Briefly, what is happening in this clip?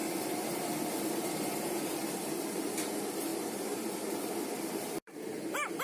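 Motorised grape crusher-destemmer running steadily, a continuous machine drone while grapes are fed into its steel hopper.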